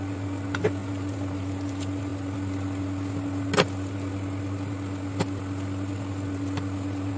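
A steady low motor-like hum, such as a running kitchen appliance, with a few short clicks from raw chicken being handled on a wooden board as its skin is pulled off by hand.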